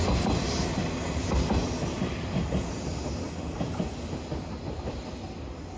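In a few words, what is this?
train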